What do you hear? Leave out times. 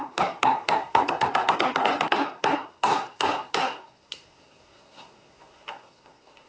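Chisel driven with a mallet, chopping a narrow slot in a wooden strip.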